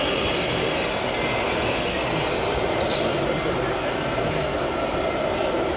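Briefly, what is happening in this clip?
A radio-controlled scale model tractor runs steadily while pulling a loaded tipper trailer through soil, with people talking in the background.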